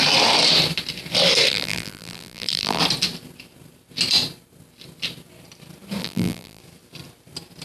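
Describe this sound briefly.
Small toy cars knocking and scraping on a hardwood floor, with a crawling baby's hands patting the wood.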